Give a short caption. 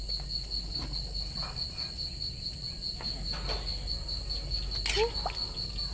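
A cricket trilling steadily, one high, rapidly pulsing note, over a low steady rumble.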